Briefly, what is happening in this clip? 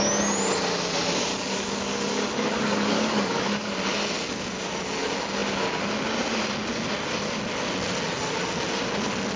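Super Stock pulling tractor's multi-turbo engine running flat out under the load of the sled.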